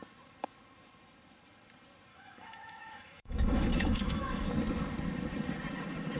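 A rooster crowing in the distance over quiet outdoor ambience with a few faint clicks. About three and a half seconds in, the sound cuts abruptly to a much louder low rumbling noise on the microphone.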